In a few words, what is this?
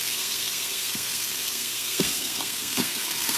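frying vegetables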